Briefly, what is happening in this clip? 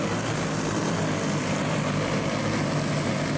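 A pack of dirt-track racing karts' small engines buzzing together at race speed. Their overlapping pitches waver up and down as the karts lift and accelerate through the turns.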